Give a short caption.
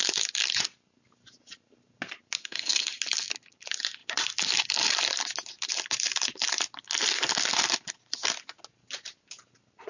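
Foil trading-card pack wrapper being torn open and crinkled by hand, in irregular bursts of crackling.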